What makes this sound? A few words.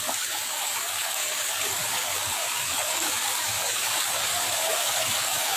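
stream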